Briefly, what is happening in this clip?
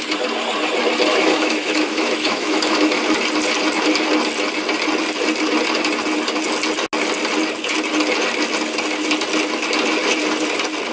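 Drill press drilling through a metal block.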